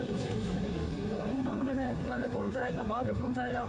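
A man talking to the camera in Urdu/Hindi, with a steady hum of street traffic behind him.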